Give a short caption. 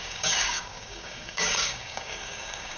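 Spatula stirring oyster mushrooms, chilies and spring onions in a sizzling wok.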